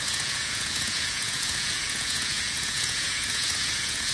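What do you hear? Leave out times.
HO scale Roco model of the SNCF BB-9292 electric locomotive, DCC-converted, running on track with its passenger cars: a steady rattling hiss of wheels on the rails and the motor.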